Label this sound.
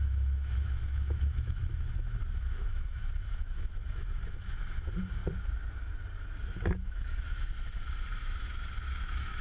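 skateboard wheels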